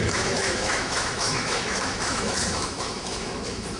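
Light, scattered hand clapping from a small audience, dying away over a few seconds.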